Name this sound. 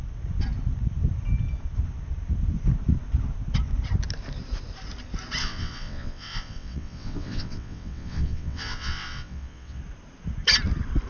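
wind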